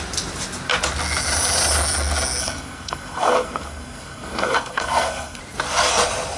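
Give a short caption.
Plastic toy car handled and pushed on a wooden tabletop: uneven rubbing and scraping of the toy against the wood, with a few sharp clicks.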